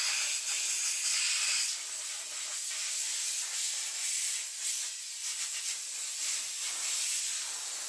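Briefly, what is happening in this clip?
Compressed air hissing from an air blower gun, blowing leftover powder out of a powder coating gun, in two long blasts with a short break between them.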